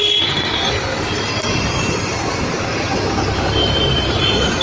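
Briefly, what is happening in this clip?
Street traffic heard from inside a moving auto-rickshaw.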